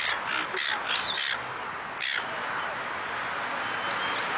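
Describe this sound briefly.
Silver gulls calling.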